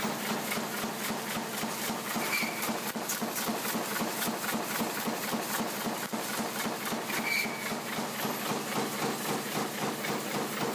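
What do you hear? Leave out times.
Punch press stamping motor laminations from coil strip advanced by a gear feeder: a rapid, even clatter of press strokes over a steady machine hum.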